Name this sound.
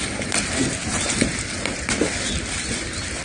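plant stems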